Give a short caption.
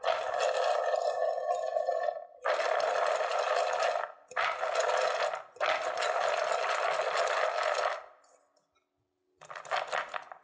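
Raw peanuts, wet and dusted with flour, being shaken hard in a metal pot to coat them in batter.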